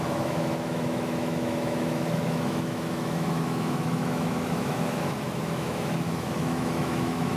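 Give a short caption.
Cabin noise of a small propeller airplane in flight: its piston engine and propeller drone steadily, heard from inside the cockpit.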